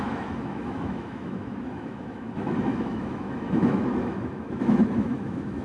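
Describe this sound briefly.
JR East 209 series electric train running, heard from inside the car.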